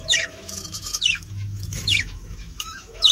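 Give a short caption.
Budgerigars chirping in the nest box: many short, high chirps in quick runs with brief pauses.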